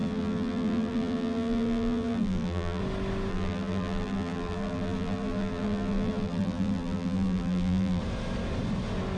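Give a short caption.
Renault 5 Turbo 2's mid-mounted turbocharged four-cylinder engine under hard driving, heard from inside the cockpit.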